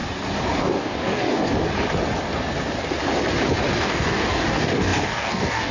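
Toyota Hilux pickup's engine pulling under load, with tyres churning through water and gravel as it tows a stuck car out of a river: a loud, rough rumbling that swells about half a second in.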